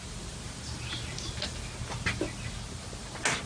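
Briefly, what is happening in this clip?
Handling noise from reassembling a valve radio's cabinet: scattered sharp clicks and knocks.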